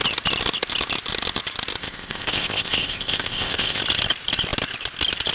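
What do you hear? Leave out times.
Paint roller rolling wet paint onto pine boards: a dense, high-pitched sticky crackle that comes in strokes with short breaks between them.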